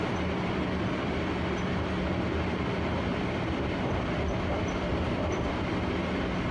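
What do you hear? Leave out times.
Steady running noise of the BART Oakland Airport Connector's cable-hauled people-mover car, heard from inside the cabin.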